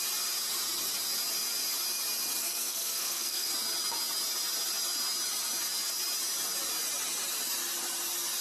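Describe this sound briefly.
Cordless drill spinning a flexible drain-cleaning cable inside a sink drain pipe to scour out buildup.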